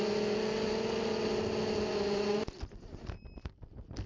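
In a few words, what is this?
quadcopter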